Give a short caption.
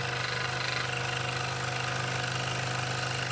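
Scroll saw running with a No. 5 blade, cutting a ring out of a wooden blank, a steady mechanical hum and rasp. The sound drops out suddenly several times for a moment or two before the saw is heard again.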